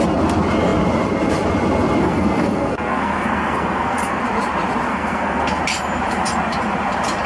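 Steady cabin noise of an Airbus A330 airliner in flight: a dense roar of engines and airflow with a low hum, and a few faint clicks. About three seconds in there is a brief drop-out, and the noise then carries on slightly quieter.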